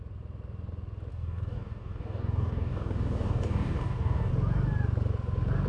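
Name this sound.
vehicle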